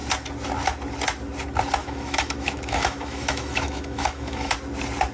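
A kitchen slicing gadget cutting through raw potatoes, a sharp click or chop about twice a second as each slice is taken.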